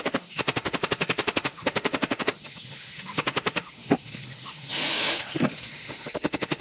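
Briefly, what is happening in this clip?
Claw hammer driving small nails into the plywood deck of a wooden boat: runs of rapid, light taps, broken by short pauses.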